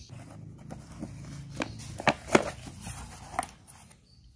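Cardboard box being opened by hand: rustling and a run of sharp cardboard snaps and clicks, loudest about two and a half seconds in, over a faint low hum.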